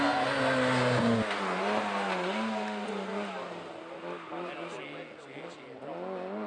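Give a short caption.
Rally hatchback engine held at high revs as the car approaches, loudest with a rush of road noise. After an abrupt break, an engine revs up and down in quick waves as a car weaves through slalom cones.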